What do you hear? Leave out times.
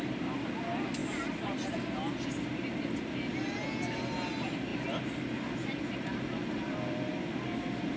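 Steady cabin noise of a Boeing 737 airliner on its landing approach: the even hum of the jet engines and rushing air, with faint passenger chatter underneath.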